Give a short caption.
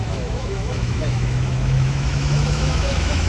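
Street sound: a low vehicle engine rumble that shifts in pitch a few times, over traffic noise and indistinct voices in the background.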